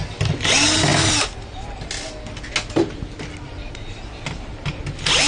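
Electric screwdriver run in two short bursts, about half a second in and again near the end, its motor pitch rising and falling each time. A single sharp click falls between them.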